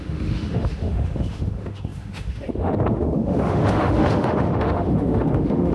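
Go-kart engines running at the track, with voices in the background; the noise gets louder and denser about halfway through.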